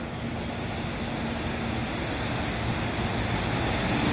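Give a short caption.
EF210 electric freight locomotive hauling a train of tank wagons through the station at speed.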